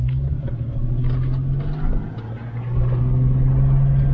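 A motor vehicle driving along: a steady low engine and road hum that gets louder about three seconds in.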